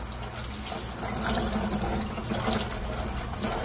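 Kitchen faucet running steadily, its stream poured through bark potting mix in a plastic orchid pot and draining out of the bottom into a stainless steel sink: the mix is being saturated.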